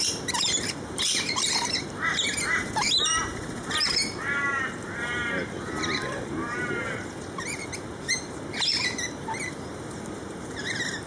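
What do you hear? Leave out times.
A flock of rainbow lorikeets squawking and chirping as they squabble over food: a quick, irregular run of short calls.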